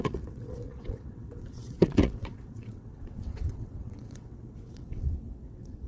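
Dry leaves crunching and crackling underfoot, with scattered clicks from a handheld phone and a sharp knock about one and a half seconds in.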